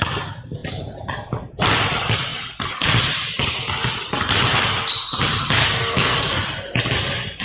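Basketball dribbled on a hardwood gym floor: a run of bounces, with a few short high squeaks near the middle and again near the end.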